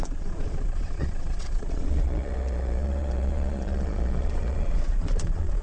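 A Peugeot Partner van's engine running as it is driven, heard from inside the cab as a steady low drone with road noise; the engine note changes about two seconds in.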